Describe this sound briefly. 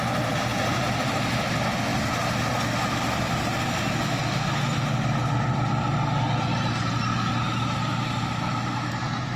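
Combine harvester running while cutting wheat: a steady engine drone with a low hum, growing louder as the machine draws near.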